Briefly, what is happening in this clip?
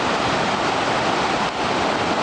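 Taughannock Creek in flash flood: muddy whitewater rushing through rapids in a loud, steady rush.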